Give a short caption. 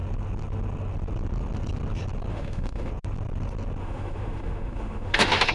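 Dashcam audio.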